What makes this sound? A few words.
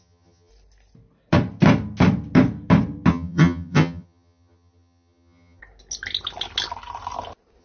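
knocking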